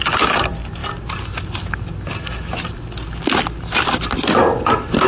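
Stiff putty knife prying a metal plate off hardened expanding foam, with crackling and tearing as the foam breaks. There is a short burst just after the start, then a quieter stretch, then a run of louder crackles and knocks from about three and a half seconds in.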